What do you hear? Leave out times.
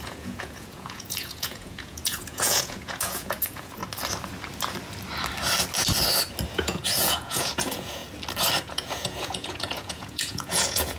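Close-miked eating of spicy noodles and seafood: wet chewing, biting and crunching in irregular short sharp bursts, with a few longer noisy stretches of mouth sounds.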